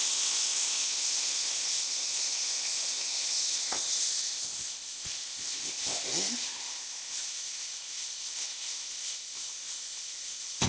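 Minced beef and diced onion sizzling in a frying pan, a steady hiss. Metal tongs stir the mince, with a few sharp clacks against the pan near the end.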